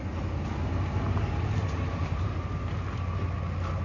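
Ram 1500 pickup's engine idling steadily after a remote start, a low, even hum.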